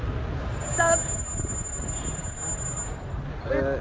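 Road traffic on a busy city street: a steady low rumble of passing cars and buses. A brief voice sounds about a second in, a thin high steady tone runs through the middle, and speech begins near the end.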